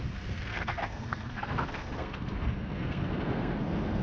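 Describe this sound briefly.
Wind rushing over an action camera's microphone during a fast mountain bike descent, with a steady low rumble and tyres crunching over gravel. Frequent short clicks and rattles from the bike run through it.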